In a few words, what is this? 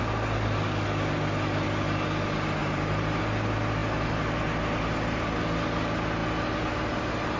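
aircraft engine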